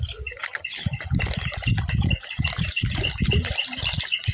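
Irregular low rumbles and knocks of a fishing rod and spinning reel being handled, over a steady high chirping call from an animal that repeats about four times a second.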